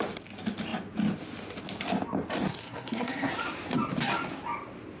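Cardboard shipping box being opened: scissors slitting the packing tape, then the flaps pulled open with cardboard scraping and knocking. The sounds are a string of short sudden knocks and scrapes, the loudest about a second in and about four seconds in.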